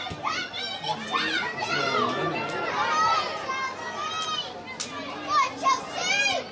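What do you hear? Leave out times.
Children among football spectators shouting and calling out, several high voices overlapping.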